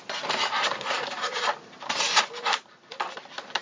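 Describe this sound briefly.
Handling noise of an EPO foam model plane as its wing is pushed and worked onto the fuselage: irregular rubbing, scraping and clicking of foam parts against each other.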